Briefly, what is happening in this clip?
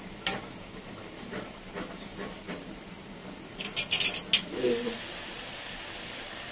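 Sweet potato cakes deep-frying in a wok of oil.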